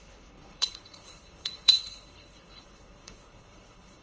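A metal spoon clinking against glassware a few times, each clink ringing briefly, the loudest a little under two seconds in, as rock salt is spooned from a glass jar into a glass bowl of curd.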